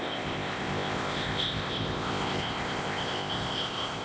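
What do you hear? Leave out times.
Busy city road traffic.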